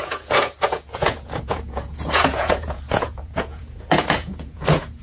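An aluminium MacBook Pro being handled on a wooden desk: a run of light clicks and knocks as the bottom cover is pressed into place and the laptop is flipped over, with one louder knock near the end.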